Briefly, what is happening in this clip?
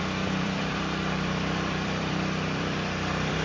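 Small gasoline engine of a Titan PowrLiner 3500 airless line striper running steadily at a constant speed, driving its diaphragm paint pump.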